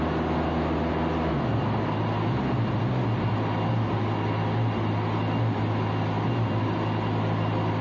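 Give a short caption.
Niftylift HR21D boom lift's engine running steadily.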